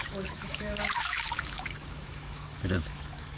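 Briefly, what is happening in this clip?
Shallow stream trickling over a gravel bed, with irregular splashes and stirring of the water throughout, and brief indistinct voices.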